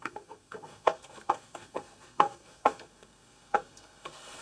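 A hand tool turning a screw into a moped's side cover: a run of short sharp clicks, roughly two a second and a little irregular, as the screw is worked in.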